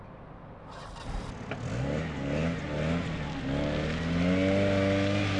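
Car engine of a Mitsubishi Galant sedan revving hard. The revs climb in a few quick rising surges from about two seconds in, then hold high and dip slightly near the end. Before that there is only a low, steady background.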